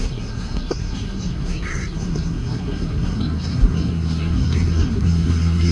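Small birds chirping in the roadside trees, a quick run of short high notes. Under them a steady low hum grows louder toward the end.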